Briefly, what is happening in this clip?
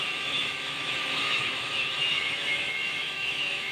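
Handheld angle grinder running continuously with its disc ground against metal: a steady, high-pitched grinding noise with the motor's whine under it.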